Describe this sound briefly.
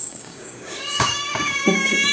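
A cat meowing.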